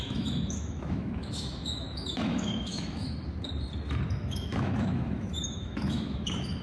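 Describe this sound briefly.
Basketball being dribbled on a hardwood gym floor, the ball thudding in a series of bounces, with short high squeaks of sneakers on the court in between.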